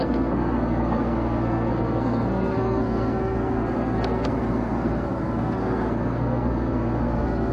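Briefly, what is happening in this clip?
Sunward mini excavator's diesel engine running steadily under operation.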